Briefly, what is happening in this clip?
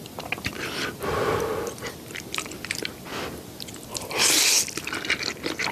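Close-miked eating of jjapaghetti black bean noodles.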